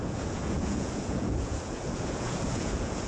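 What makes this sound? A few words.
wind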